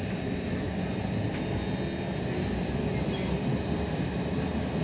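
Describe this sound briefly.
Cabin noise inside an SMRT C151 metro train running on the elevated track.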